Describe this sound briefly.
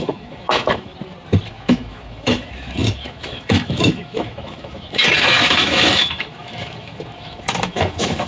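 Wooden formwork boards being knocked and pried off a concrete foundation plinth with a metal bar: irregular sharp knocks of metal on wood and concrete.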